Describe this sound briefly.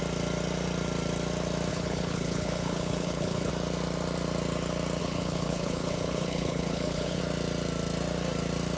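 Petrol-engine pressure washer running steadily, with the hiss of its water jet rinsing a car wheel.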